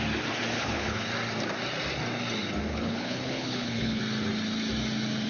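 Fuel tanker truck's diesel engine labouring through deep mud: a steady low engine drone over a continuous wash of noise, its pitch dipping and rising again about halfway through.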